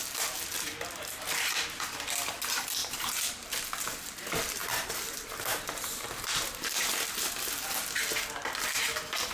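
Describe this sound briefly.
Foil wrappers of baseball card packs crinkling and tearing as hands open and handle them, in a dense run of sharp crackles.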